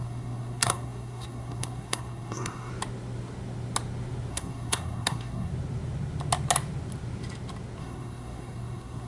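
Lock pick and tension wrench working the pins of an EVVA ALS five-pin euro cylinder with security pins: light, sharp metallic clicks at an irregular pace as the pin stacks are lifted and set, over a steady low hum.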